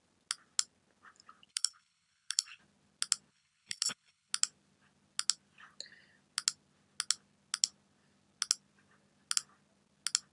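Computer mouse clicked over and over, sharp short clicks that often come in quick pairs, irregularly about once or twice a second, while sampling areas with a selection tool.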